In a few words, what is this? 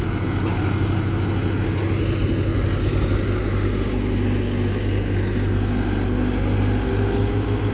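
tractor engine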